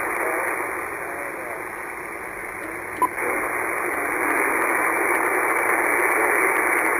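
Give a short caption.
Shortwave band noise from an Icom IC-746Pro transceiver receiving 20 m single sideband: steady hiss squeezed into the narrow sideband audio passband.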